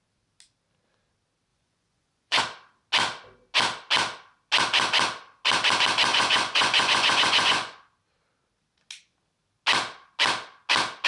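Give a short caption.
Airsoft electric M4A1 replica with an SHS motor and 13:1 high-speed gears, its gearbox cycling fast: a few faint clicks.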